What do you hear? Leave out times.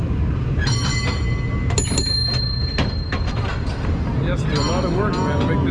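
San Francisco cable car running along its tracks, a steady low rumble from the wheels and the cable in its slot, with passengers talking.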